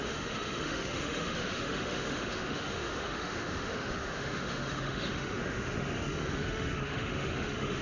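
Beach ambience: a steady wash of surf with wind buffeting the microphone. A faint steady hum joins about halfway through.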